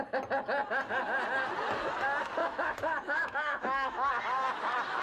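A woman laughing: a long, rapid snickering cackle of short, high-pitched bursts, about five a second, with a louder burst near the middle.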